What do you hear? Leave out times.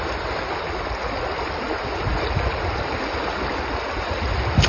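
Shallow, rocky creek running steadily over stones, an even rush of water.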